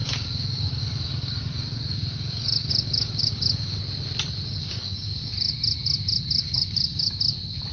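Insects calling: a steady high-pitched drone, joined twice by runs of rapid chirps at about six a second. A few faint clicks.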